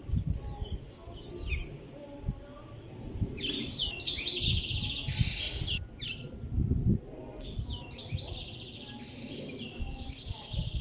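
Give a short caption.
Several small birds chirping and singing.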